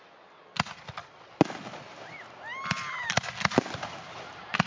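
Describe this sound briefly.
Aerial fireworks display: a dense barrage of shell bursts, sharp bangs at irregular intervals over continuous crackling.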